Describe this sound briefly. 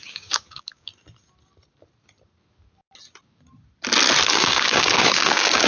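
Gift wrapping paper being handled and torn open.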